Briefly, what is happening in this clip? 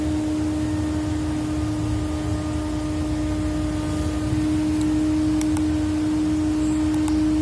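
A steady, pure held tone at one pitch with a faint overtone, over a low rumble.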